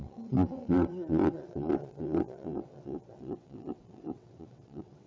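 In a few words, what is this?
laughter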